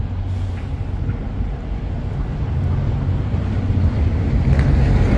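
Wind buffeting the microphone as a steady low rumble, mixed with street traffic noise that grows louder near the end.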